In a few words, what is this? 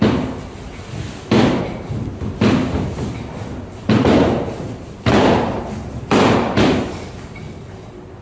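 kitchen thuds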